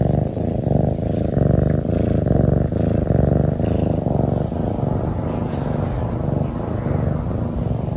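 A cat purring steadily while being stroked, a low continuous rumble that swells and eases gently, with a few faint high ticks.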